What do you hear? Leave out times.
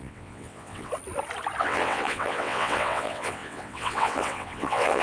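River water splashing and sloshing as someone wades and scoops in the shallows.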